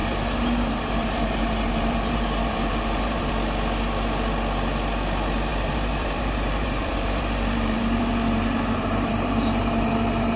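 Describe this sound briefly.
Hyundai 215L crawler excavator's diesel engine running steadily as the machine digs and lifts soil, a continuous drone that swells and eases a little now and then.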